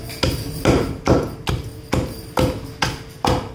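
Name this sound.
mortar and pestle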